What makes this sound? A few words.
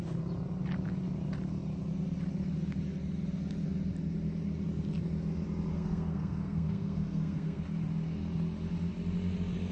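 geese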